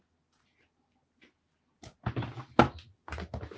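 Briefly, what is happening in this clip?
A plastic storage drawer being pulled open and clothes handled: a few short scraping and shuffling noises with light clicks, in two clusters.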